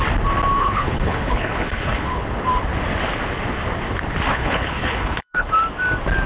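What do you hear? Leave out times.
Wind buffeting the microphone and water rushing past the hull of a Moody 42 sailing yacht making way under full sail in about 15 knots of wind.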